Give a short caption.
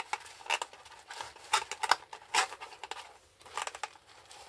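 Thin acetate tube and cardstock tray being squeezed and slid together by hand: light rustling and scraping with irregular small clicks.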